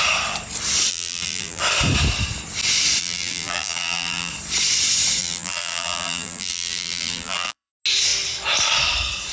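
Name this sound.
breathing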